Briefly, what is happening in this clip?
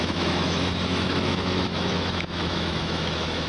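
Yamaha motorcycle engine running steadily while riding, under a constant rush of wind and road noise.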